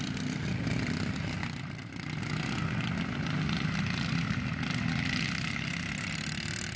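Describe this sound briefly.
Small engines of two racing ride-on lawn tractors running hard around a grass course, their sound swelling and dipping as they drive.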